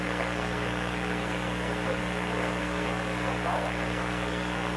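Steady electrical mains hum, one even drone made of several low tones that does not change.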